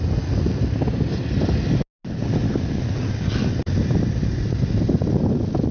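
Motorcycle running along a road, with wind rushing over the microphone. The sound cuts out for a moment about two seconds in.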